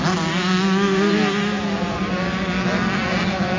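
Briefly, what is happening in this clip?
Several motocross motorcycle engines running and revving together during a start practice. Their pitches waver up and down over one steadier low drone.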